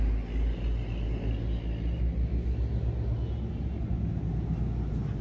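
Isuzu cargo truck's diesel engine idling with a steady low rumble.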